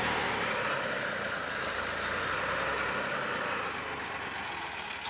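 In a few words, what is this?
tractor engine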